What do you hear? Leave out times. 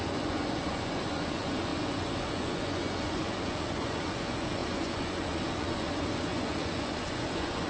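Steady rushing noise on an Airbus A330 flight deck during the approach: airflow and cabin air-conditioning. The level holds even throughout.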